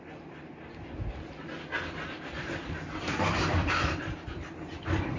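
Siberian husky panting with its tongue out, growing louder from about two seconds in. Heat-panting, which the owner notes the huskies keep doing even in an air-conditioned room.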